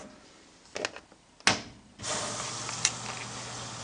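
Washing machine's control dial clicking as it is set, then a sharp clack as the knob is pulled out to start the cycle, and about two seconds in water begins rushing steadily into the tub.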